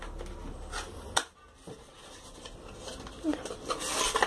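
Paper and thin cardboard being handled: a kraft-paper sleeve lifted out of a phone box and opened, with a sharp click about one and a half seconds in and rustling of the sleeve and leaflets near the end.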